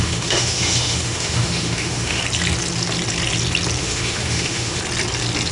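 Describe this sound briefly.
Chicken wings frying in hot oil in a pan, a steady sizzle, with a few sharp clicks of tongs against the pan as the wings are turned.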